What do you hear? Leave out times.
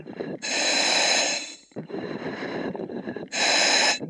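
A diver breathing through an underwater breathing apparatus, heard through the diver's own microphone.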